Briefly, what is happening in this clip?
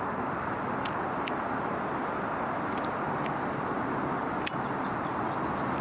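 Steady outdoor background noise, a low rumble like distant road traffic. A few brief high chirps and ticks sound over it.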